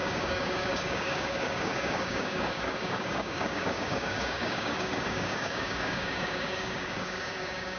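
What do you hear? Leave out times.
Loaded tank cars of a freight train rolling past at speed: a steady rumble of wheels on rail with a few clacks over the joints and a thin steady squeal underneath.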